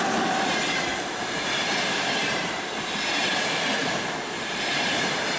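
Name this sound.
passenger train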